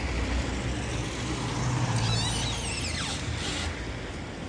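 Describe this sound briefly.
Town-street traffic: a steady rumble of passing cars.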